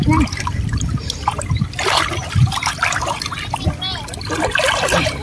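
Water trickling and splashing in small irregular bursts.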